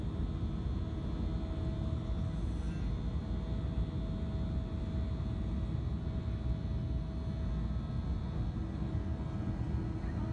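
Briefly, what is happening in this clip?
Boeing 737-800's CFM56-7B turbofan engines running, heard from inside the cabin: a loud, steady, deep rumble with a few steady humming tones on top.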